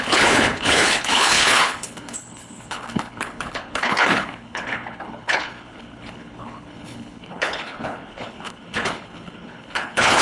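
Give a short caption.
Workshop clatter of hand tools and metal parts being handled: a string of knocks, clanks and scrapes.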